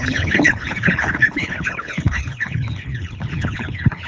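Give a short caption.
A crowd of six-week-old chickens in a brooder pen calling continuously, many short, mostly falling calls overlapping, with a few knocks and handling noise underneath.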